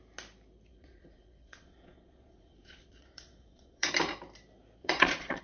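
A stainless steel apple wedger and apple pieces being handled on a plastic cutting board: a few light clicks, then two louder short clatters near the end as the wedger is worked and set down.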